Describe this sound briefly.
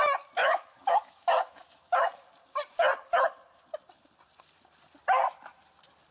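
Rabbit-hunting hounds barking and yipping in short bursts.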